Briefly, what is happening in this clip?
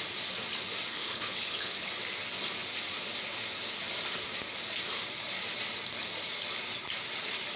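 Kitchen tap running, its stream splashing into a bowl in a stainless steel sink as a raccoon washes it with its paws: a steady hiss of water, with a few sharp clicks.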